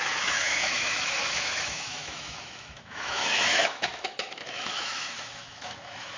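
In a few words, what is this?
RC car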